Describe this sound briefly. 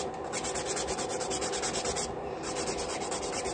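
Handheld nail buffer rubbed quickly back and forth over acrylic nails, smoothing the surface: a dry, scratchy rasping in runs of fast, even strokes broken by short pauses.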